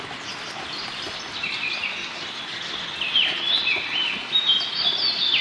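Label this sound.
bird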